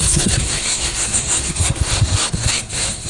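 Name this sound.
rubbing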